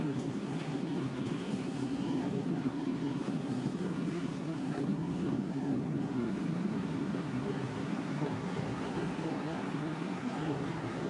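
Steady roar of a commercial kitchen's machinery, a constant rushing noise with no distinct events.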